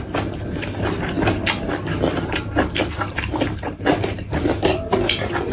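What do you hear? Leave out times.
Close-miked chewing and biting as two people eat rice, mutton curry and raw leafy greens by hand, with many small crunches and mouth clicks throughout.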